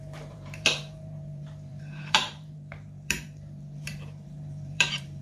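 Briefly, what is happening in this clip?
Knife and fork clinking and scraping against a plate while cutting pan-fried salmon: about nine separate sharp clinks spread through, over a faint steady hum.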